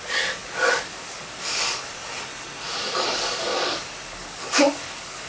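A person breathing and sniffing: several short sniffs or breaths, with one longer breath out about two and a half seconds in.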